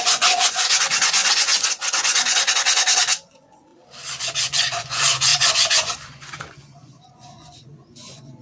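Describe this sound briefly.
A cloth being rubbed rapidly back and forth over a clear cylinder, a fast scratchy scrubbing.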